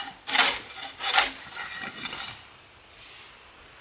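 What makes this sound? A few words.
bark scraping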